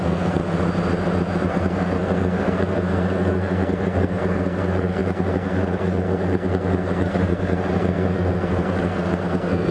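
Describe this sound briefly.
DJI Phantom quadcopter's electric motors and propellers buzzing steadily in flight, recorded close up from a camera on the drone itself.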